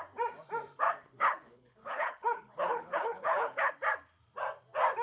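A dog barking over and over, short sharp barks about three a second.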